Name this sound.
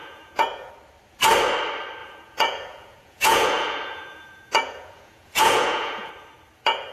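impact wrench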